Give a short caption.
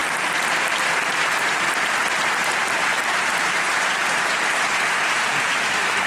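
Audience applauding steadily.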